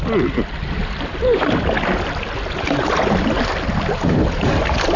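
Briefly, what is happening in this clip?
Creek water gurgling and splashing around a kayak's hull as it runs through a riffle, in uneven surges.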